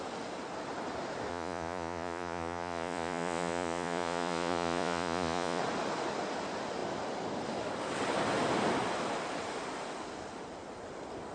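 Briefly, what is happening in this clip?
Small sea waves breaking and washing up a sandy shore. The hiss of the surf rises and falls, with three louder surges as bigger waves break.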